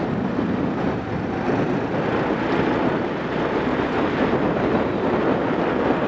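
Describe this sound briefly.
Racing kart engine running at speed through laps, heard from an onboard camera with wind rushing over the microphone and covering much of the engine.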